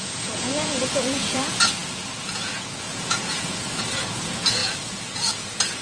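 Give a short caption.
Squid and cucumber stir-frying in a wok: a steady sizzle, with a metal spatula scraping and clacking irregularly against the pan as the food is tossed.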